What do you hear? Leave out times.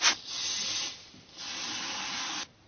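An aerosol can with a straw spraying onto a rusty hand drill chuck in a run of short hissing bursts.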